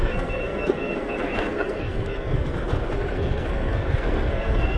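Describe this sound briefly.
Wind rushing over the microphone and road noise while riding a scooter through traffic.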